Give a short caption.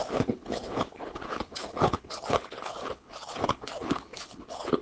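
A person biting and chewing balls of ice, with dense, irregular crunching of ice between the teeth, picked up by a clip-on microphone close to the mouth.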